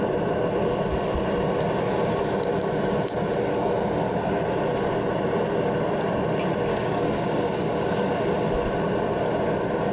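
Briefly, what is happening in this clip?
Steady whir of a benchtop solder fume extractor's fan.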